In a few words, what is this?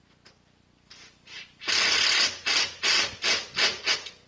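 power driver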